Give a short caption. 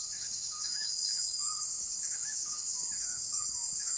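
Night insect chorus: a steady, high-pitched shrill of crickets with a fine pulsing texture, with many short chirping calls scattered lower down and a few faint clicks.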